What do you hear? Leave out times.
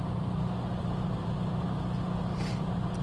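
Steady low hum of an idling diesel truck engine.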